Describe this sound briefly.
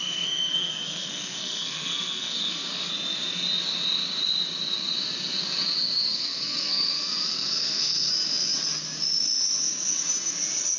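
Kaman K-MAX intermeshing-rotor helicopter starting up.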